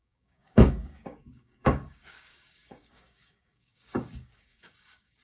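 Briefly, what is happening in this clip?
Knocks and bumps of a shotgun's wooden stock and action being set down and handled on a wooden table.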